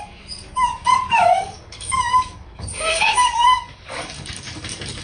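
Small dog whining and whimpering at a door in short, high, wavering calls, several times over, followed by a run of faint clicks near the end.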